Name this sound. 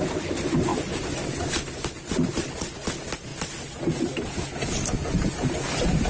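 engine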